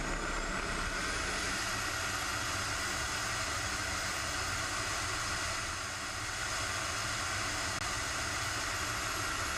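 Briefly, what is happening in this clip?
Radio-controlled model Aermacchi MB-339 jet in flight, heard from inside its cockpit: a steady high engine whine over rushing air.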